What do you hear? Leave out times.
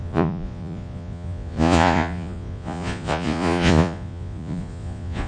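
Scattered knocks and taps of kitchen prep as a wooden cutting board and a leek are handled on a stone counter.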